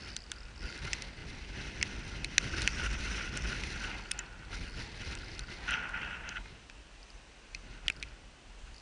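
Spinning reel whirring with scattered clicks while a hooked pike is played on a bent rod; the whirring stops about six seconds in. Wind rumbles on the microphone throughout.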